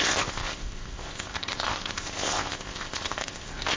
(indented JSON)
{
  "title": "Mettray, France - Sycamores",
  "date": "2017-08-12 15:10:00",
  "description": "The Mettray prison has a lot of sycamores. How to explain that with sound ? It's a special place and I was wishing to show that. On the ground, there's a lot of platelets, it's dead barks. I'm walking on it in aim to produce the cracks.",
  "latitude": "47.45",
  "longitude": "0.66",
  "altitude": "95",
  "timezone": "Europe/Paris"
}